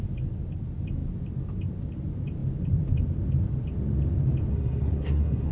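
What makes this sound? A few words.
turn signal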